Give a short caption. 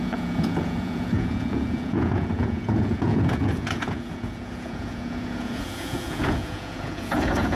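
Dennis Elite 6 refuse truck's Terberg OmniDe bin lift working: the truck hums steadily while plastic wheelie bins are tipped into the body. Two bursts of loud clattering and knocking come from the bins being lifted, emptied and shaken.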